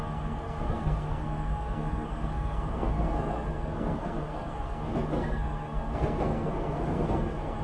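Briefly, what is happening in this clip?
JNR 475 series electric multiple unit running at speed, heard from the vestibule of its motor car: MT54 DC traction motors and 19:80 reduction gears give a steady whine over the rumble of wheels on rail.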